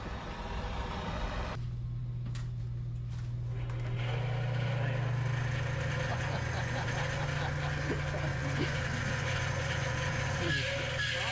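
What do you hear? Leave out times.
A steady low mechanical hum, with people talking in the background.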